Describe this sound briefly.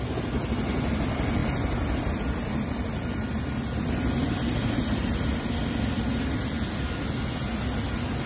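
A Dragonfly helicopter's Solar T62T32 small gas turbine running steadily: a high whine made of several steady tones over a broad rushing noise.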